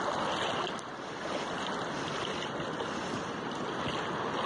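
Shallow seawater sloshing and lapping around someone wading out waist-deep, a steady rush of water noise with a few faint splashes.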